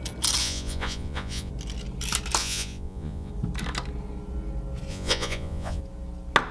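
Scattered clicks and clinks of hard plastic toys and a plastic jar being handled, then a short rush near the end as Orbeez water beads pour out of the jar into a hand.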